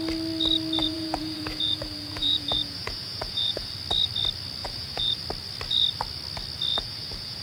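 Night ambience of crickets chirping, quiet: short chirps about twice a second over a steady high-pitched ring. A soft low held tone fades away about two and a half seconds in.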